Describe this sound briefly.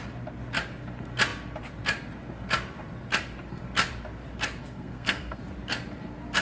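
Vintage Exercycle motorized exercise machine running with nobody on it.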